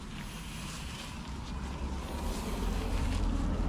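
Wind buffeting the microphone: an uneven low rumble that grows louder about halfway through.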